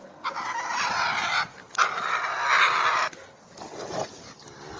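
A pit bull and a badger fighting: two harsh, rasping snarls of about a second each, the second starting about two seconds in, then quieter.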